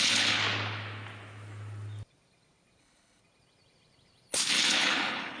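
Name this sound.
rifle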